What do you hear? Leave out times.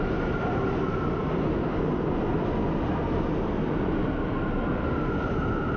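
New York City subway train pulling into an underground station.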